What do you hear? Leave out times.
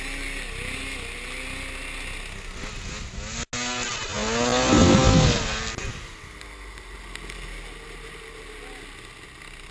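Snowmobile engines revving hard through a series of abruptly cut clips, the pitch climbing and dropping with the throttle.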